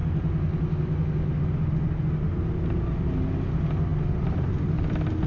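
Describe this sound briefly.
City bus under way, heard from inside the passenger cabin: a steady low drone of the drivetrain and road noise.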